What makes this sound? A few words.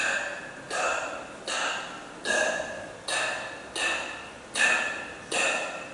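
ringing tone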